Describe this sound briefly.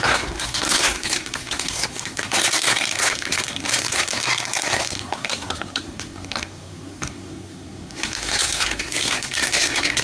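Plastic snack packets crinkling and rustling as they are handled and emptied, with nuts and seeds pouring into a plastic jar, in several spells separated by quieter pauses.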